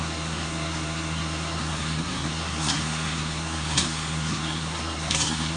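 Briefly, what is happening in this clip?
Compact tractor engine running steadily.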